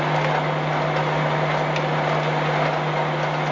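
Blanchard No. 11 rotary surface grinder running under power: a steady mechanical noise with a constant low hum.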